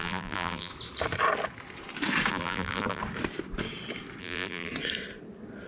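Water and sand sloshing in a plastic gold pan as it is swirled and shaken, in repeated swishes with small clicks of grit.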